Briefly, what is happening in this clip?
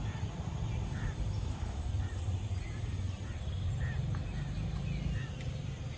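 Birds chirping in short calls over a steady low rumble.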